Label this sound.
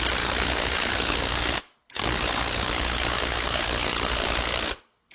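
impact wrench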